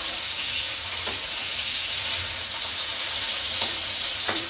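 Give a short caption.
Pointed gourd slices sizzling in hot oil in a metal kadai, with a few light clicks of a metal spatula turning them against the pan.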